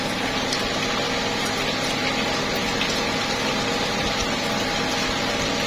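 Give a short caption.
Slow, steady rain falling on tree leaves, an even patter with occasional separate drop ticks.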